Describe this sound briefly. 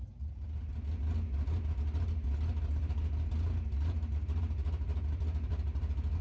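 Drag-racing Camaro's engine running with a loud, steady low rumble, heard from inside the car.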